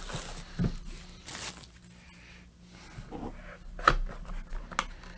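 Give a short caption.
A sealed trading-card hobby box being unwrapped and opened: plastic wrap tearing and crinkling, with scattered sharp clicks and rustles from the cardboard box being handled.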